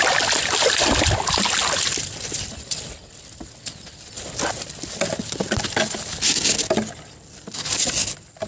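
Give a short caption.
Shallow muddy water splashing and sloshing as a person wades and hauls in a line of plastic-bottle floats.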